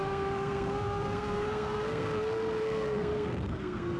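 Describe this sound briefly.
Superbike's inline-four engine at racing revs, its pitch climbing under acceleration and falling on braking, with brief dips at gear changes. Steady wind rush underneath.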